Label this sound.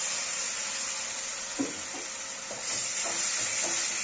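frying food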